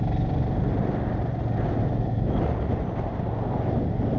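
Golf cart driving along a paved road: a steady low rumble of running noise and wind buffeting the microphone.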